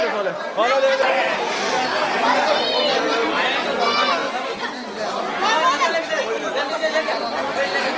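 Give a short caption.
Crowd chatter: many people talking at once, with no single voice standing out and no let-up.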